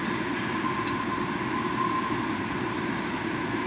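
Steady low background rumble of running machinery, with a faint steady whine above it and one faint tick about a second in.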